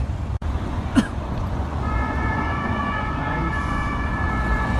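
City street traffic rumbling, with a single sharp crack about a second in. From about two seconds in, an emergency-vehicle siren sounds as a steady set of high tones.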